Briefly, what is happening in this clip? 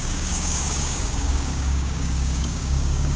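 Road traffic on a wet street.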